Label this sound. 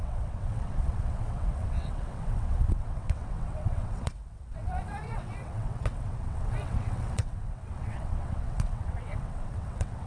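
volleyball hit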